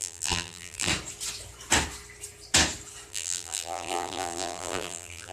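Four sharp knocks in under three seconds, then lighter clatter: hard tapping of a wooden cone roller and metal at a wafer-cone (barquillo) iron.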